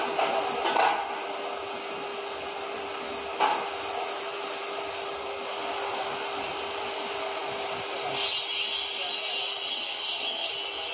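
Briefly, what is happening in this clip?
CNC oxy-fuel cutting torch cutting through thick steel plate: a steady hiss of the cutting jet over a steady hum.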